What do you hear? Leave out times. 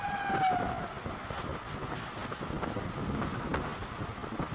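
Moving local passenger train heard from its open doorway: a loud, steady rumble and clatter of wheels on the rails with wind, joined by the covered wagons of a goods train running alongside on the next track.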